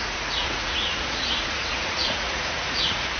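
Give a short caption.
Steady rain falling on garden trees and shrubs, with small birds chirping in short high notes now and then through the rain.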